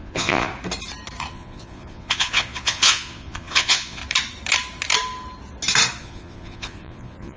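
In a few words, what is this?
plastic snapping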